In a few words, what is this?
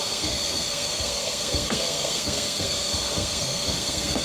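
ambience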